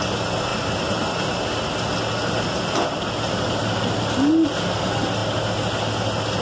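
Tap water running steadily into a stainless steel sink. About four and a half seconds in there is a short low sound, rising then falling in pitch.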